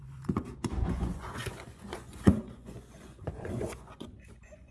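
Packaging of a boxed crystal glass set being pulled open by hand: rubbing and scraping with several sharp knocks, the loudest about two and a half seconds in.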